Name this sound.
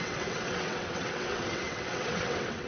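bingo cage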